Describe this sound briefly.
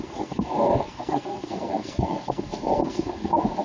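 Microphone handling noise as a hand adjusts a mic on its stand: a dense run of irregular bumps, knocks and rubbing.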